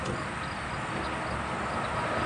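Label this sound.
vehicle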